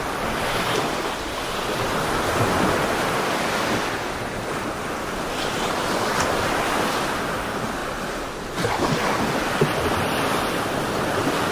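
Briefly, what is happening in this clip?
Black-noise sleep track.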